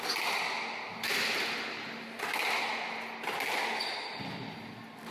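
Squash ball being struck by rackets and hitting the court walls during a rally: sharp cracks about once a second, each ringing briefly in the enclosed court, with a longer gap before the last one.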